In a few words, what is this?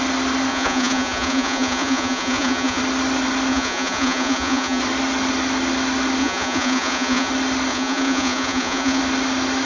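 blender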